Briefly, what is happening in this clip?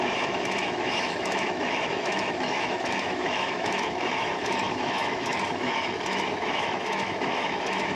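Varnamo metal shaper running, its ram stroking back and forth as the tool takes cuts across a round steel bar: a steady machine clatter with fast regular ticking.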